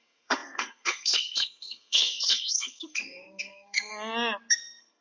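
Baby macaques squeaking and chirping in a rapid run of short, high calls. About three seconds in comes one longer, drawn-out cry that rises at its end.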